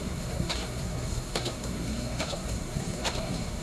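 Electric sewing machine on its slow setting, stitching through a paper practice sheet: a sharp tick at each stitch, a little more than one a second, with fainter ticks between over a low steady hum.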